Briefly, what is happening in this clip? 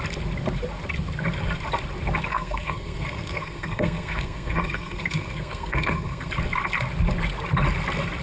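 Choppy water slapping and splashing irregularly against the bow of a small boat, heard from a camera on the bow, with some wind noise on the microphone.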